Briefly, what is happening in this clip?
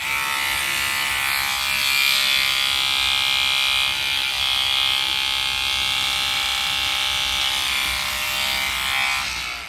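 Electric toothbrush switched on and buzzing steadily, held against a plant's flowers to vibrate the pollen loose.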